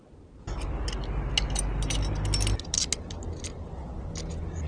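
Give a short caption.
Irregular sharp metallic clicks and ticks of small parts and tools being handled during bicycle reassembly, over a low steady hum. The sound starts and cuts off suddenly.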